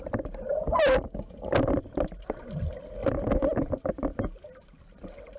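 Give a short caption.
Muffled underwater swimming noise from an action camera in its waterproof housing: a rumbling wash of water with frequent irregular knocks and clicks as the diver moves.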